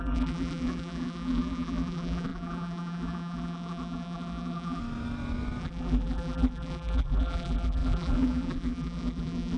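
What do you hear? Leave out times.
Suzuki GSX-R sportbike's inline-four engine, heard from the rider's seat, with wind noise throughout.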